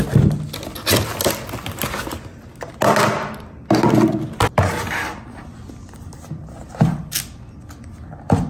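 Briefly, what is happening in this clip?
Unpacking noises from a ring light and its box: irregular knocks as parts are set down on a table, with rustling and crinkling of cardboard and plastic wrapping between them.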